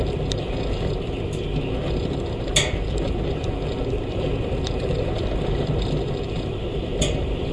Dunkerque, Francia - Paroi metallique dans le vent
Contact microphone, paroi métallique dans le vent du nord
France métropolitaine, European Union, 1 April 2013, ~11:00